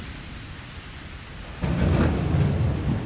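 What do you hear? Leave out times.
Thunderstorm: steady rain with rolling thunder.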